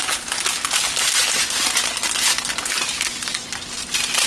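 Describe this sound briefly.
Plastic packaging crinkling: small plastic bags of diamond painting drills and their wrapping being handled, with many quick, irregular crackles throughout.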